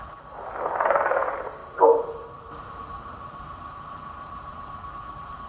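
A recording of the alien heptapods' calls played back: a low, rough call lasting about a second, then a short louder blast about two seconds in, followed by a steady hum with faint high tones.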